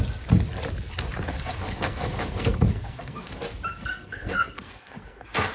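Maltese puppies scuffling about on foam mats and at a food bowl, with soft knocks and rustling throughout. A short high puppy whimper comes about three and a half seconds in.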